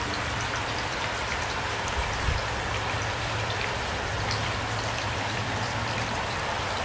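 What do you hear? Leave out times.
Steady rain falling, a constant hiss with scattered sharp ticks of individual drops, over a low steady hum.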